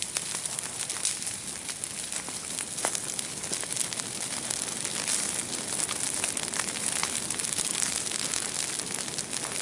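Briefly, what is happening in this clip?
Ground fire crackling steadily through dry grass and forest litter, a dense run of fine pops over a high hiss: a controlled back-burn lit along a firebreak.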